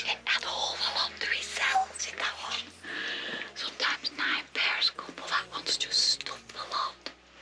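Two people talking in whispers, in short hushed phrases.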